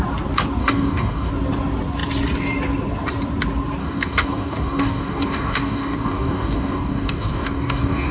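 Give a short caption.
Small screwdriver and screws clicking and tapping against a laptop's metal heatsink and fan as they are unscrewed and lifted out, in scattered sharp ticks.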